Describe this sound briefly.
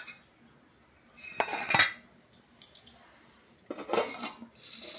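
Stainless steel dishes and utensils clinking and knocking against a steel plate and pot, in scattered single clinks.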